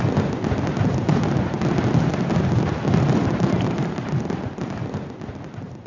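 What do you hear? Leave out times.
Fireworks display.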